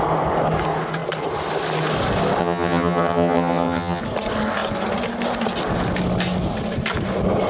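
Skateboard wheels rolling over a concrete skatepark with a steady rumble, broken by a few sharp clicks.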